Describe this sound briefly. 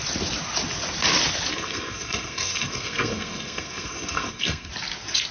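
Wet quince-tree leaves and branches rustling as the fruit is picked by hand, with a few sharp clicks and snaps.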